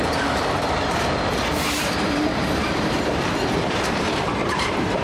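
Class 66 diesel locomotive and its cement tank wagons passing close by: a loud, steady mix of engine sound and wheels clattering over the rail joints, with a faint squeal of wheels on the track.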